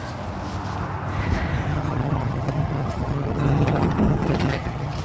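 Low, steady rumbling background noise that swells for about a second around three and a half seconds in, with no clear clicks or knocks.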